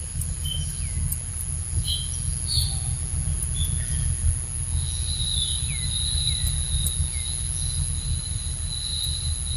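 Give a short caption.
Forest ambience: a steady high-pitched insect drone, with short falling bird chirps scattered throughout and a low rumble underneath.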